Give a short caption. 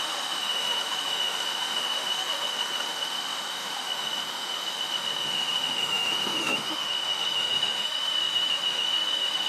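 Milwaukee cordless hammer drill in drill mode on low speed, boring a spade bit into a thick wooden beam: a steady motor and gearbox whine under load.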